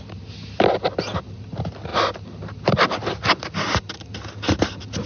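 A bird pecking and scratching on a window feeder's tray, close to the microphone: irregular sharp taps and clicks of its beak and feet on the feeder, with short rustles of sunflower seeds. The loudest taps come about a half and two and a half seconds in.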